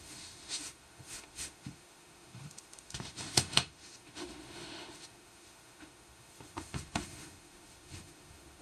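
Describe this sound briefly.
Small plastic Lego bricks being handled and pressed together on a tabletop: irregular light clicks and taps, a few of them sharper.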